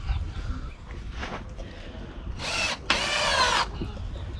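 Cordless drill driving a screw: a short burst about two and a half seconds in, then a longer run of just under a second with its pitch shifting as it works.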